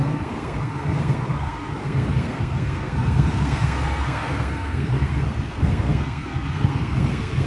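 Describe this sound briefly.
Road noise from a car being driven: a steady low rumble of engine and tyres, with a rushing hiss of wind that swells and fades several times.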